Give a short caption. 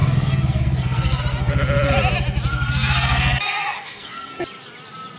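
Several sheep bleating over and over, over the steady low pulsing of a motorcycle engine running nearby.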